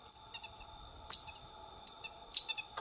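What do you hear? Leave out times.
Black-tufted marmoset calling.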